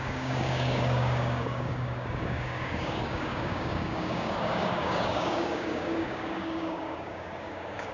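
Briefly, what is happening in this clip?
Motor vehicle traffic going by.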